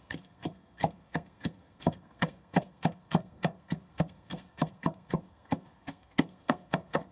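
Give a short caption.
Kitchen knife chopping garlic cloves on a cutting board.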